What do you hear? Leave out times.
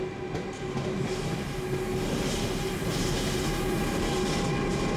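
SŽ class 541 (Siemens Taurus ES64U4) electric locomotive approaching with a freight train and growing steadily louder: a steady hum with a few higher held tones over the rumble of wheels on rails.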